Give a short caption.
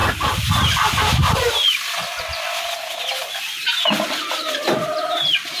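Chickens clucking, with short falling calls scattered through the whole stretch.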